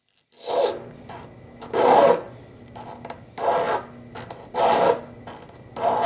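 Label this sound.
file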